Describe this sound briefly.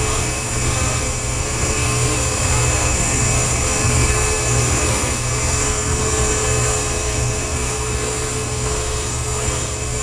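Small electric motor of a rotating display turntable running steadily: a low hum with a thin, steady whine on top.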